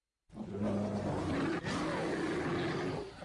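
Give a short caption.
Bear roaring.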